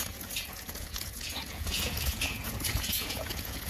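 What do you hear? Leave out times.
Pen of Border Leicester rams: a few short bleats, over the clicks and knocks of the flock shuffling and jostling on the dirt.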